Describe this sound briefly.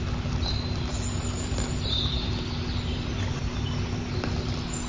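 Small birds chirping on and off throughout, over a faint steady hum and a low rumble.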